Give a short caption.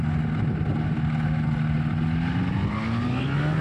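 Paramotor trike's engine and caged propeller running steadily at low throttle.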